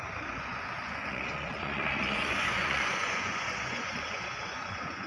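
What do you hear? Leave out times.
A road vehicle passing close by on the street.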